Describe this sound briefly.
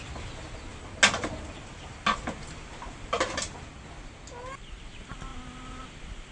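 Chicken clucking in short calls, several times over, with a few sharp clicks in between.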